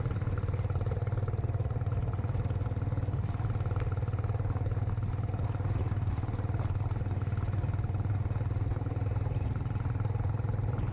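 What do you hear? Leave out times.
Yamaha Enticer 125's single-cylinder four-stroke engine running at a steady pace while the bike is ridden, heard close from the handlebar.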